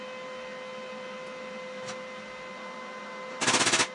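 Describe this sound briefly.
Welding steel in short bursts, like tack welds: several bursts of welding arc.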